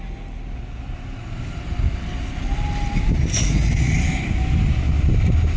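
A VDL Ambassador city bus's diesel engine pulling away and passing close by, growing louder from about two seconds in. A brief hiss comes about three seconds in.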